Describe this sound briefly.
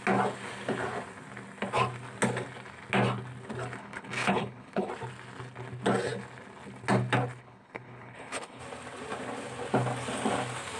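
Grated carrots and melting sugar sizzling in a metal pan as gajar ka halwa cooks, with a steel ladle scraping and knocking against the pan as it is stirred.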